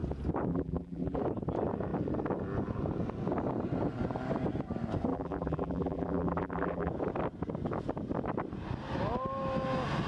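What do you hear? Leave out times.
Off-road 4x4's engine running as it drives through a mud pit, with spectators' voices and wind on the microphone mixed in.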